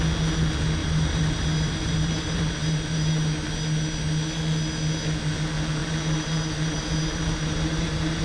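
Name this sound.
drone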